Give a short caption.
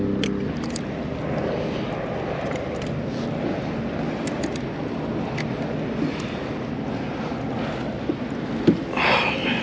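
Fishing gear being handled aboard a kayak: small clicks and rattles over wind and water noise.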